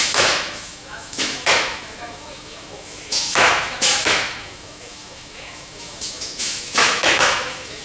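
Archers' bows shooting one after another: about eight sharp string snaps of arrows being released at irregular intervals, some in quick pairs, each echoing briefly in the large hall.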